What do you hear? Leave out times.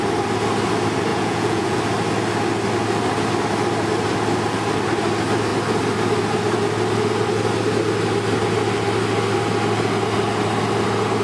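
Claas Lexion 460 combine harvester running at a steady speed while it unloads grain through its unloading auger, a continuous even drone with a strong low hum.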